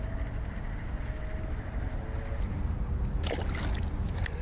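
A cast with a baitcasting reel: the spool whirs faintly as line pays out, then the 1/2 oz blade bait splashes into the water about three seconds in, followed by a short click about a second later.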